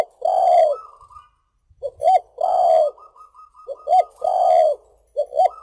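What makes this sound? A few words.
dove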